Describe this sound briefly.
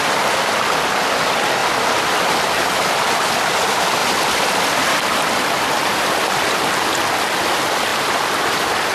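Shallow mountain stream flowing over rocks and pebbles: a steady rush of running water.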